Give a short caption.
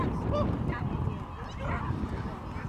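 A dog giving short, high, excited barks and yips in bursts, over a steady low rumble.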